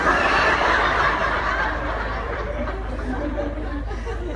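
Audience laughing together, loudest in the first couple of seconds and then dying away.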